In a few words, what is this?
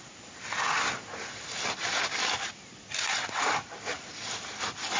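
woodworking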